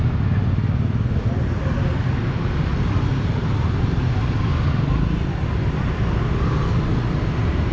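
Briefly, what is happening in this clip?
Steady street traffic dominated by passing motorbikes, a continuous engine and tyre rumble.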